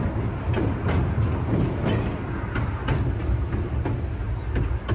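Narrow-gauge passenger train rolling over a steel truss bridge: a steady rumble, with the wheels clacking over rail joints in quick pairs, two or three clacks a second.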